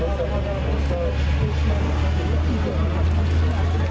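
A heavy lorry driving past, a steady low rumble throughout, with voices calling and talking over it.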